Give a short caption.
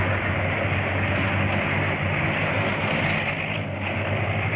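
A motor engine running loudly and steadily.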